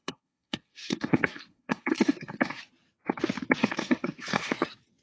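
Typing on a computer keyboard: a couple of single keystrokes, then three quick runs of key clicks with short pauses between them.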